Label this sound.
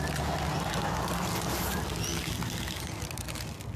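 leaves rustling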